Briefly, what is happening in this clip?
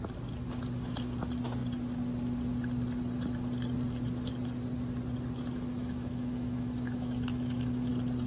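Opossum crunching food from a bowl: scattered faint crunches and clicks.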